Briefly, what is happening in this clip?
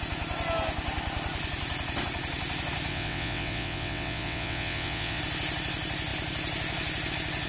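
Engine of a portable bandsaw sawmill running steadily, with an even, fast low pulse and a constant high hiss.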